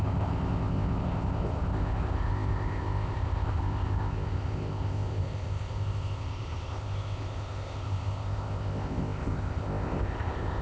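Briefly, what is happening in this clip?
Outboard motor running steadily at speed, pushing a small 12-foot boat across open water, with wind and water rushing past.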